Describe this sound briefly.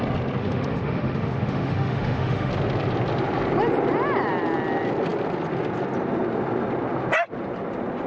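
Australian cattle dog whining and yipping inside a car, over the steady rush of an automatic car wash's water spray.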